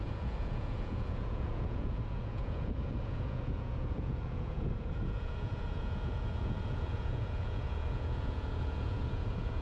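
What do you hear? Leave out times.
Wind rushing over the microphone of a moving motorcycle, with the Suzuki V-Strom 650 XT's V-twin engine running underneath, its pitch drifting slowly up and down.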